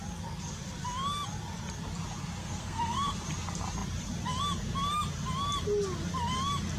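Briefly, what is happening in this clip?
Baby macaque crying.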